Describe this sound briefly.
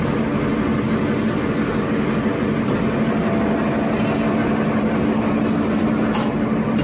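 Automatic glue-lamination napkin tissue production line running: a steady mechanical hum with short clicks scattered irregularly through it.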